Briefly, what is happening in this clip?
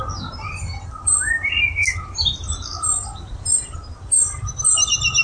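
Several birds chirping and calling.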